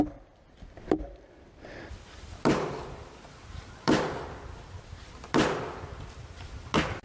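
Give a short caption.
Felling wedge being driven into the back cut of a large dead oak, to tip the tree over where the saw bar could not reach through.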